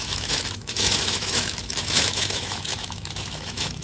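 Clear plastic packaging bag crinkling and rustling as a hand works it loose from a tray of shishamo fish.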